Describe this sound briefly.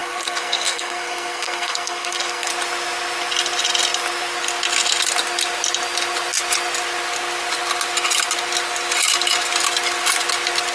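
Scattered metal clicks, taps and rattles of hand work on a steel rackmount computer case as a power supply is fitted: screwdriver, screws and cable connectors.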